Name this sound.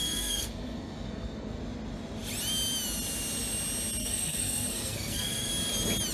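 drill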